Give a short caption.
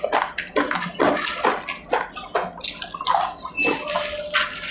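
Close-up chewing of fried potato and onion pakoras.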